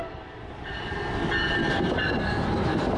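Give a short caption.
NJ Transit ALP-45DP locomotive sounding its chime horn.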